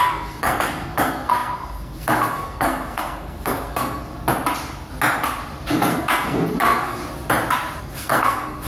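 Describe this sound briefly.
Table tennis rally.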